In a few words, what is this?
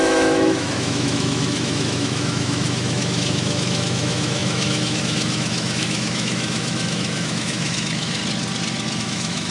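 train horn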